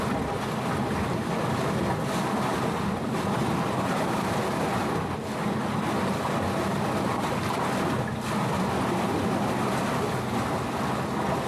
Monheim (Rhein), Deusser Haus / Marienkapelle, Monheim am Rhein, Deutschland - Monheim am Rhein - Piwipper Fähre
Crossing the Rhine with the ferry boat "Piwipper Fähre"
soundmap NRW
topographic field recordings and soundscapes